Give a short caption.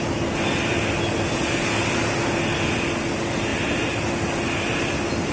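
Steady mechanical drone of an injection moulding machine running with its gantry take-out robot, a constant hum with a few short sharp clicks as the robot cycles.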